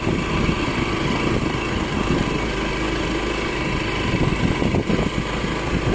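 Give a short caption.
Motorcycle engine running steadily while the bike is ridden along a rough, rocky gravel track.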